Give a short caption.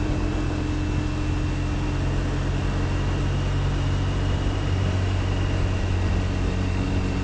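Touring motorcycle running at a steady cruise, engine hum mixed with wind and road noise as heard from the rider's seat.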